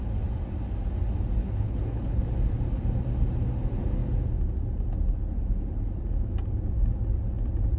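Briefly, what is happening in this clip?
Steady low rumble.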